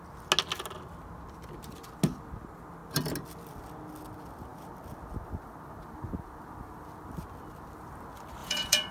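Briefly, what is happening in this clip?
A few scattered light clinks and knocks from cookware and utensils being handled, over a steady low background hum.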